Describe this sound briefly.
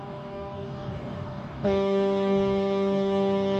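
Motorboat's whistle blowing.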